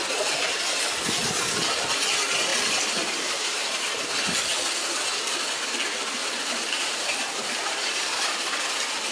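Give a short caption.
A jet of water gushing steadily into a shallow, half-filled tiled pool, splashing as it lands.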